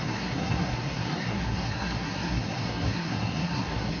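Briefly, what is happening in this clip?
City transit bus running on the road, heard from inside the passenger cabin: a steady low engine hum with road noise.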